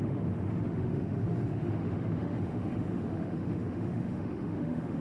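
Suzuki Hustler hybrid turbo kei car driving, with its small three-cylinder turbo engine running under a steady rumble of road noise.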